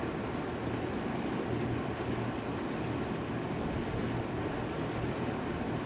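A lake tour boat under way: a steady rush of water from the hull and wake, with the engine humming low and even underneath.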